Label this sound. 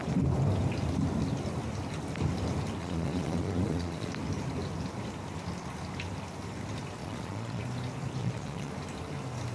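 thunderstorm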